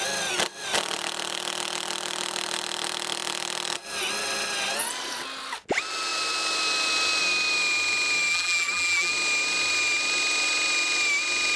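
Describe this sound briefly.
Cordless impact driver boring a 6 mm spear-point multi-material bit into a concrete brick.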